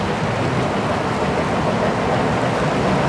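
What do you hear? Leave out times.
Steady rush of a swollen, muddy river in flood.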